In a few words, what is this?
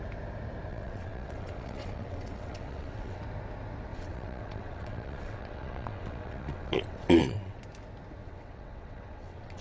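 plastic bag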